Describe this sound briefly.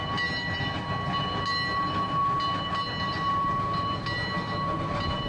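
Geared steam locomotive working hard as it pulls away, its exhaust chuffing in quick beats.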